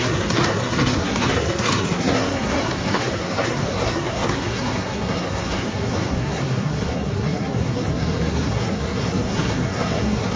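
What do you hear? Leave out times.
A400 twisted-handle, square-bottom paper bag making machine running at steady speed.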